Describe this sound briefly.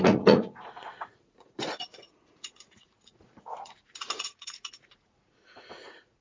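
Metal tools and parts being handled, knocking and clinking.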